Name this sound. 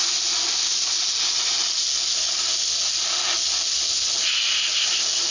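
spray paint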